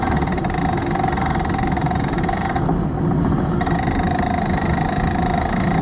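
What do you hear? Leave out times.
Steady, loud city street noise with a low rumble, as picked up by a moving bike-mounted camera.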